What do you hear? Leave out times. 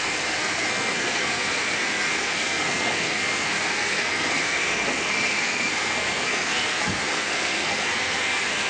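Steady drone of engine and propeller noise inside the cabin of a Tecnam P92 Eaglet light aircraft in level cruise flight, with an even level throughout and a strong hiss in the upper range.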